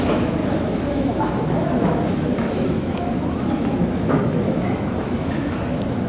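Audience chatter: many voices talking at once, a steady babble with no single voice standing out.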